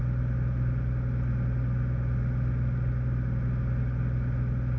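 Cessna 206 Stationair's piston engine and propeller droning steadily in flight, heard inside the cabin.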